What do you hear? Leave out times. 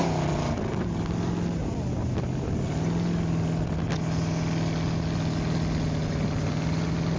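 1969 Sidewinder jet boat's V8 engine running hard at speed over a rush of wind and water spray.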